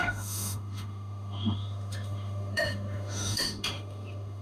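Utensils and plate clinking and scraping while someone eats a meal, a few short sharp clinks spread through, with brief hissy eating noises near the microphone.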